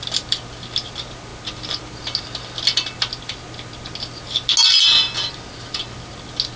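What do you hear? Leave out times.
Small hard plastic accessory parts being handled and fitted together: scattered light clicks and taps.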